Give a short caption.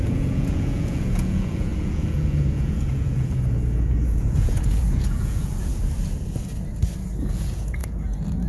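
Car engine running with a steady low rumble.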